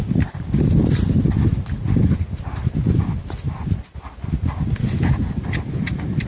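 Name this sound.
horse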